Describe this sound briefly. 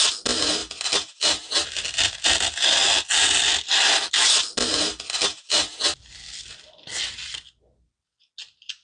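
Garden foam block being cut, giving a dry, staticky rasp full of fine crackles.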